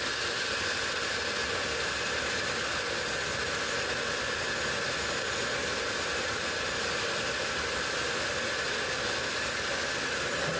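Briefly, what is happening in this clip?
Homemade turbojet made from a car turbocharger, running steadily: a loud, even rushing noise with a high steady whine.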